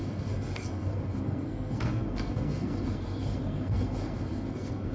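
Kitchen noise of a paratha cooking on a tawa: a steady background noise, with two sharp clicks about two seconds in and a lighter knock near four seconds.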